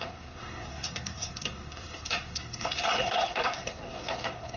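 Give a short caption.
Light clicks and taps of a plastic canister-style toilet flush valve and its rubber seal being handled as the new seal is worked into place.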